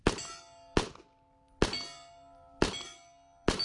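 Five pistol shots about a second apart, each followed by the ringing of struck steel plate targets, the ringing carrying on after the last shot.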